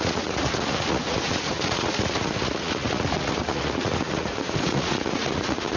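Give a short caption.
Finale of a professional fireworks display: aerial shells bursting in fast, overlapping succession, with bangs and crackle packed together.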